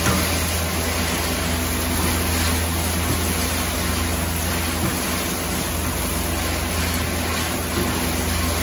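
Chicken strips frying and sizzling steadily in a nonstick pan over a steady low hum, with occasional light scrapes and taps of a wooden spatula as they are stirred. The sound cuts out briefly near the end.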